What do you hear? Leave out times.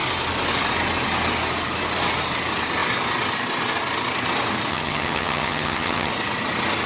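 Steady machinery noise of a snack-food extrusion production line running, with motors, a mixer and conveyors going at once, under a steady low hum.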